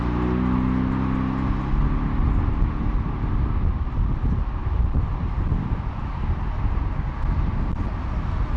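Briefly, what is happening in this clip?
Cars driving along a road, heard from a moving vehicle: steady road and wind noise with an engine running.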